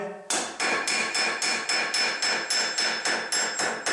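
A tinsmith's flaring hammer (Schweifhammer) striking the edge of a zinc-sheet pot over an angled steel stake, flaring the edge over. The blows come quickly and evenly, about four a second, each with a bright metallic ring, starting about half a second in.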